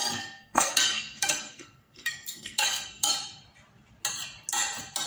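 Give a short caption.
Metal spoon and fork clinking and scraping on a ceramic plate while eating rice and noodles.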